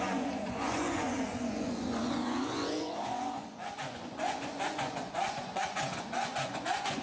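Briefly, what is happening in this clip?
High-performance car engines revving and running at low speed as cars roll past one by one, their pitch repeatedly climbing and dropping with throttle blips.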